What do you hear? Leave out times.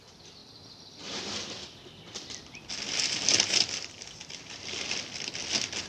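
Plastic bag rustling and crinkling in irregular bursts as a bundle of cargo is handled out of it.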